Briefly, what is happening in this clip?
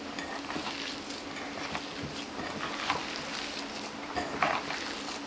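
Boiled potatoes squashed and mashed by hand in a stainless steel bowl: irregular soft squishing and crumbling, with scattered sharp clicks and taps against the metal. A steady low hum runs underneath.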